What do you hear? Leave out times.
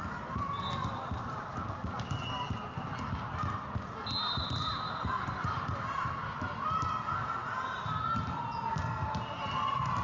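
Volleyball rally in a large, busy hall: ball hits and players' shouts over a steady murmur of crowd chatter.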